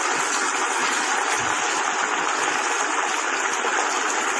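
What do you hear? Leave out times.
Boiled taro root (arbi) pieces deep-frying in a large steel kadhai of hot oil: a steady, even sizzle of hard bubbling, the pieces having just gone into the oil.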